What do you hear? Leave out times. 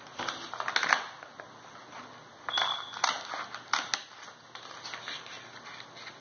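Small pink-handled scissors cutting through folded paper, with irregular short snips and paper rustling.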